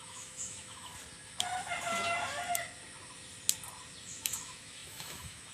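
A rooster crowing once, about one and a half seconds in, with a few sharp clicks of small turkey berries being picked and dropped into a steel bowl.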